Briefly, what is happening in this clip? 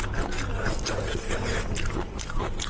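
Close-miked eating: biting and chewing of a crusty stuffed bun, with many sharp, irregular crackling clicks.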